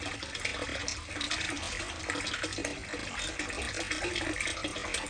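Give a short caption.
Water in an 800-litre plastic koi tub splashing and trickling steadily, with many small splashes.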